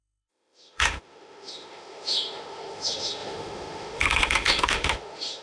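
A single sharp click about half a second in, a few faint high chirps, then a quick run of sharp clicks like keys being typed, a little over three and a half seconds in.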